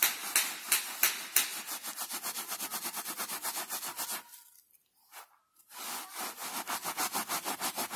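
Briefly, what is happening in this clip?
A cloth rubbed rapidly back and forth over carpet pile, scrubbing out a wet coffee stain.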